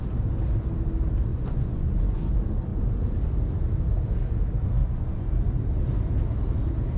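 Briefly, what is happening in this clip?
Steady background rumble of a busy railway station concourse, with faint scattered clicks throughout.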